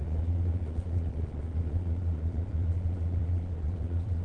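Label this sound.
train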